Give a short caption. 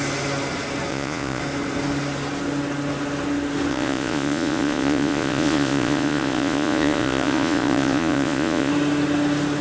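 Hakone Tozan Railway Moha 1-class car Moha 107 running, heard inside the car: the nose-suspended (tsurikake) traction motors and gearing give a steady hum at an unchanging pitch over the rumble and rattle of the wheels on the rails.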